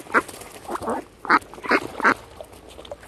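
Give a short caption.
A group of ducks quacking: rapid runs of short, repeated quacks with brief lulls between them.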